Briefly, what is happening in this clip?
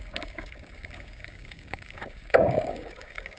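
Muffled underwater sound through a GoPro's waterproof housing: water gurgling and sloshing around the camera.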